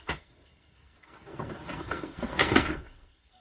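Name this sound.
rooster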